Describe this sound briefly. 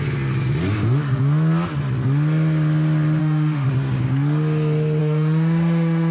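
Snowmobile engine heard from the rider's seat, its pitch rising and falling with the throttle as it runs along the trail.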